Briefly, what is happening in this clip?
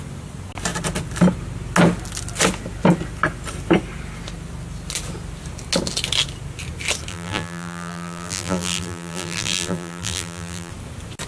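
Large kitchen knife chopping a fresh bamboo shoot against a wooden cutting board.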